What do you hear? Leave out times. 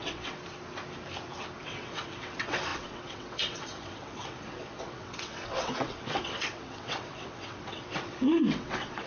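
Close-miked chewing of a mouthful of noodles, bean sprouts and greens, with scattered wet lip smacks and mouth clicks.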